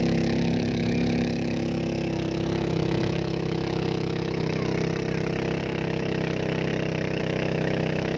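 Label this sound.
boat engine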